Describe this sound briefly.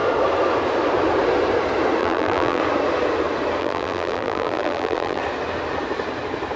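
Passenger train running over a concrete railway viaduct, a steady rumble of wheels on rails.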